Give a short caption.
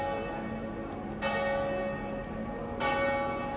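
Church tower bells tolling.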